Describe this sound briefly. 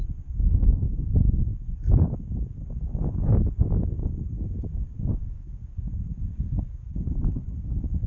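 Wind buffeting the camera's microphone: a low, rumbling noise that rises and falls in uneven gusts.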